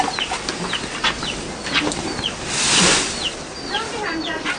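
Chickens' chicks peeping: a steady run of short, high chirps, each falling in pitch, several a second. About two and a half seconds in, a brief rushing whoosh rises over them.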